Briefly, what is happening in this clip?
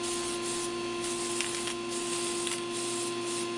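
Aerosol spray-paint can (Krylon Short Cuts hobby paint) hissing in several long bursts with short breaks between them, over a steady low hum.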